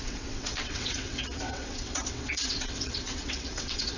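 Egg rolls frying in hot oil in a skillet: a steady sizzle with irregular crackles and pops of spattering oil, the sharpest pop about two and a half seconds in.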